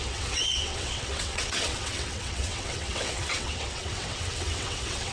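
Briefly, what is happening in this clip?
Bubble wrap rustling and crinkling as it is pulled off a cardboard box, with a few sharp crackles scattered through.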